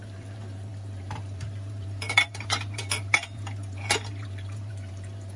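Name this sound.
dishwasher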